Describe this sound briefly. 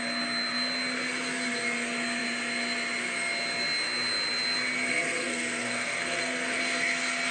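Shark Rocket stick vacuum with self-cleaning brushroll running steadily, pushed over carpet: a constant motor whine with a high steady tone over a rush of airflow.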